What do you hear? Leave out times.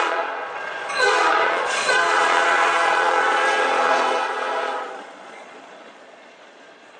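Diesel locomotive air horns sounding a chord.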